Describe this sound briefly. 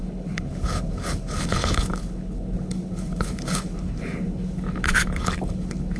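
A kitten playing with a fluffy toy on carpet close to the microphone: scattered rustling and scraping.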